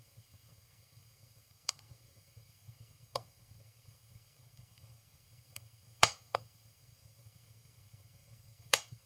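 Wood fire of split kindling and birch bark crackling in an open wood stove, with sharp, scattered pops. The loudest comes just past the middle and another strong one near the end.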